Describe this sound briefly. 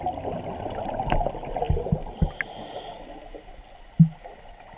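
Scuba diver breathing through a regulator, heard underwater.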